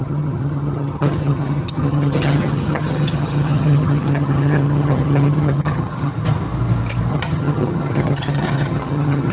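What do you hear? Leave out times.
Screwdriver and small metal parts clicking and clinking against a Yamaha Mio scooter's carburetor as it is taken apart.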